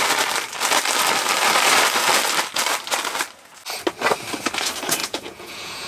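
Plastic bag crinkling and rustling as walleye pieces are shaken in breading mix, stopping about halfway through. Then a few light clicks and knocks as a plastic oil jug is handled.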